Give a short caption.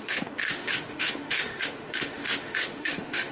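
Pepper mill being twisted to grind pepper.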